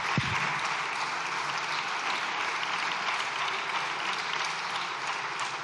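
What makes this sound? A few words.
applause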